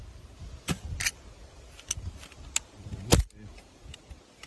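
ICS SAR 9 gas-blowback airsoft pistol firing single shots at close range into a plastic sight-guard shield: several sharp cracks at uneven spacing, the loudest a little past three seconds in, over a low rumble.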